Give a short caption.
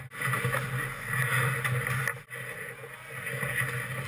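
Ice hockey play on an indoor rink: skate blades scraping and carving the ice and sticks working the puck, over a steady low hum. The sound drops out briefly a few times.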